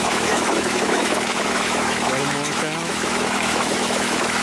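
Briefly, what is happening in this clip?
Water pouring into a highbanker's metal header box and rushing down the sluice, over the steady hum of an engine running at constant speed.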